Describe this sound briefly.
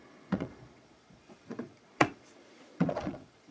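Irregular knocks, taps and clicks of a person working on the outside of a window frame, heard from the inside through the glass.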